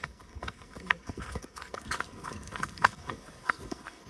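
Footsteps on a stony dirt trail: a quick, irregular series of short knocks and scuffs, with two louder steps about one second and three seconds in.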